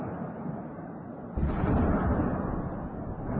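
An explosion: a sudden boom about a second in that rumbles and fades over the next two seconds, with a smaller swell of rumble near the end, over a steady low background rumble.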